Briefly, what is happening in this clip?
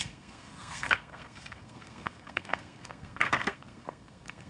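Magazine pages rustling and being turned: faint, irregular papery crinkles and swishes, a few of them a little louder.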